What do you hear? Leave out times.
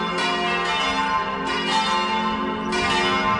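Four swinging church bells, a peal tuned in G-flat, ringing together in full peal (plenum), their strokes overlapping in a continuous stream of strikes with a lasting hum.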